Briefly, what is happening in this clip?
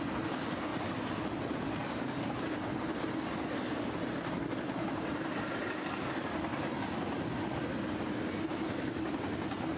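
Double-stack intermodal container cars rolling past: a steady, loud rumble of steel wheels on rail with a constant droning hum underneath.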